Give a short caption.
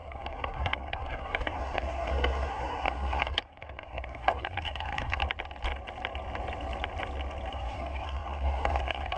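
Wind buffeting the microphone of a moving action camera, a steady low rumble, over a constant rolling and whirring noise from riding along a paved path.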